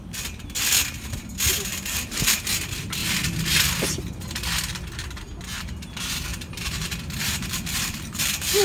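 Irregular rustling and scraping of things being handled, with a short falling-pitch voice sound about eight and a half seconds in.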